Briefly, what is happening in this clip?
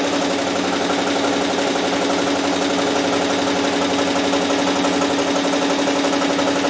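A Barudan multi-needle embroidery machine is running at a steady pace, stitching lettering onto a cap, with a constant mechanical hum and rapid needle strokes.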